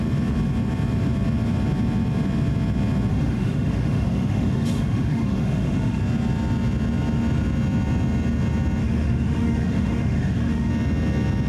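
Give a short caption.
Cabin noise of a Boeing 737-800 climbing out after takeoff: a steady low roar of rushing air and its two CFM56-7B turbofans, with several steady engine tones humming above it.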